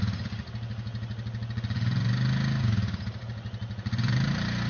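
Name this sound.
vehicle engine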